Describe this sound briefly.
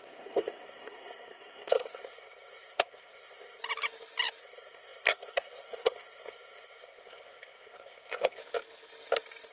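Scattered clicks, taps and light scraping of a screwdriver, plastic fan housings and aluminium heatsink parts being handled while a heatsink-and-fan assembly is unscrewed and taken apart.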